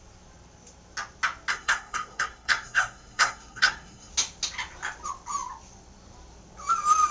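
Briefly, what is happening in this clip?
Timneh African grey parrot calling.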